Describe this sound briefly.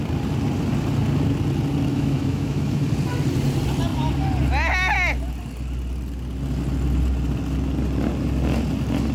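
Several motorcycle and scooter engines running together as a group rides along, a dense steady engine noise.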